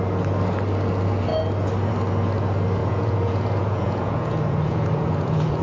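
ThyssenKrupp hydraulic elevator travelling up, heard from inside the cab: a steady low hum from the running pump motor, with a few light clicks. About four seconds in, a second, slightly higher hum joins it.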